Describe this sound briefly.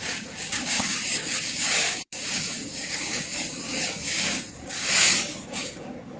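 Stiff raw silk fabric rustling in a series of soft swishes as it is handled.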